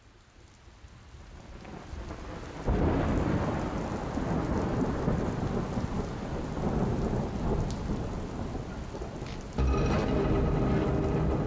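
Heavy rain fading in from silence, with a sudden crack of thunder about two and a half seconds in followed by a steady downpour and rumbling. The storm swells again suddenly near the end, with some steady tones coming in.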